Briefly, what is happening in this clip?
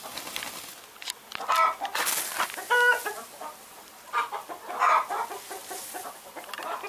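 Backyard poultry calling.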